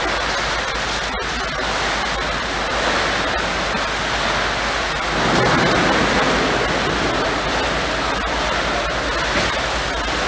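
Water jets splashing and running into a clam holding tank: a steady rushing noise with a low hum beneath it.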